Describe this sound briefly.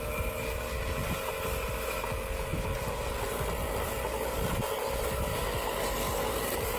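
3D-printed Arduino robot mower's electric motors running with a steady whine as it drives across grass, with wind rumbling on the microphone.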